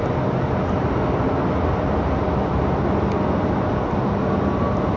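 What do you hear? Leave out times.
Steady background noise of road traffic, with a few faint clicks.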